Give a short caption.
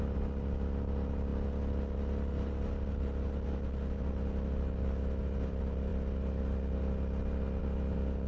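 Motorcycle engine running steadily at cruising speed, a constant drone with no revving or gear changes.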